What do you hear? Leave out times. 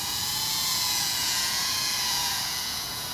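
Skydio R1 drone's propellers whirring in flight, a steady whine wavering slightly in pitch.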